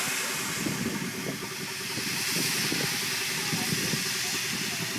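LNER A4 steam locomotive No. 4464 Bittern venting steam from the cylinder drain cocks at its front end: a loud, steady hiss that starts abruptly, with a low uneven rumble under it.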